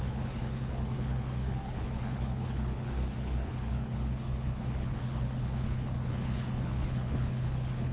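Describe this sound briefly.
Motorboat engines running with a steady low drone over a rush of water and wind.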